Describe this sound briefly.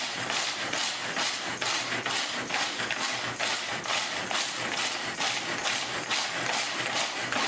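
Pigeon pull-cord hand chopper grinding peanuts: the cord is pulled again and again, spinning the blades through the nuts inside the plastic bowl.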